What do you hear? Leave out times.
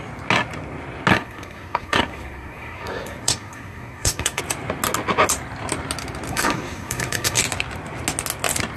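Fingernails picking and scratching at a plastic DVD case and peeling off its security sticker labels.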